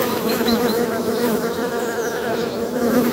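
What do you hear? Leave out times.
Honeybee colony buzzing as a steady hum over an open hive, with crowds of bees on the brood frame.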